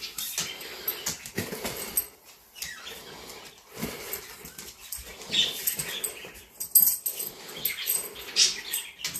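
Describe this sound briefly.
A dog sniffing and snuffling in quick, irregular bursts as it searches for a hidden object by scent.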